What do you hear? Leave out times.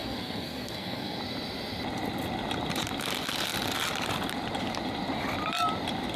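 Clam broth boiling hard in a stainless pot, with crackling and rustling as a block of dry ramen noodles is pushed in and stirred with chopsticks.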